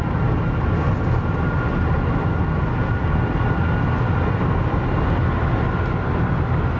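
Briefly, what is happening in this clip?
Steady road noise inside a car cruising at highway speed: a constant low rumble of tyres and engine. A few faint brief hisses come and go.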